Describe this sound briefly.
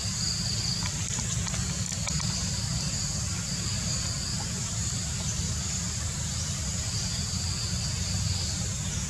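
Forest ambience: a steady high insect drone in two bands over a low steady rumble, broken by a few sharp clicks.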